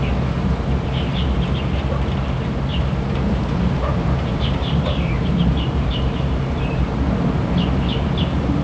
Fishing village, In the dike above, Dog barking, Bird calls, Rainy days
Zoom H2n MS+XY
Linyuan District, 港嘴堤防201號, 22 November 2016, 11:54